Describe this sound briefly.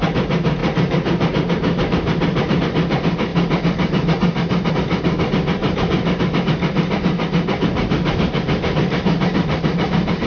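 Narrow-gauge steam locomotive running along the line: a steady hiss and rumble of steam and wheels on rail, heard from the front of the engine.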